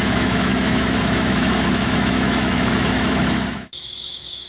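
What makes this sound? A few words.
rooster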